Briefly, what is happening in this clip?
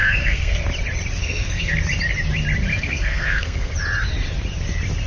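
Wild birds calling in dry forest.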